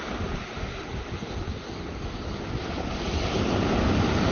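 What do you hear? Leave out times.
Ocean surf breaking and washing up the beach, swelling and easing, with wind rumbling on the microphone.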